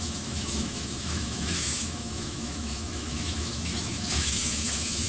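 Kitchen tap running into a stainless steel sink while gloved hands rinse under the stream; the water gets louder about four seconds in.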